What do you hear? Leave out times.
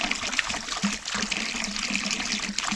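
Water running from a plastic pipe into a clay water pot, getting louder as the pot fills. After a sudden break.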